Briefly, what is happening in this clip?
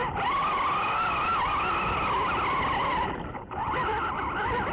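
Traxxas Rustler RC truck's electric motor and drivetrain whining, rising and falling in pitch with the throttle, as it drives through standing water with its tyres splashing.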